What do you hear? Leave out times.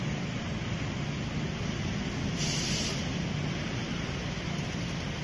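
Steady hum and hiss of a running CNC glass cutting line's machinery.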